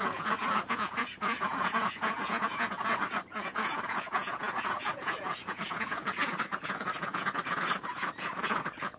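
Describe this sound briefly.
A flock of ducks quacking continuously in a busy chorus as they walk out of the coop.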